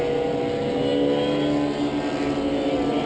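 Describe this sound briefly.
Engine of a radio-controlled model airplane droning in flight, its pitch shifting and sliding as the plane changes throttle and passes.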